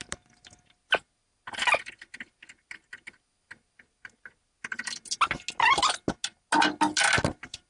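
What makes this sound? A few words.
tool handling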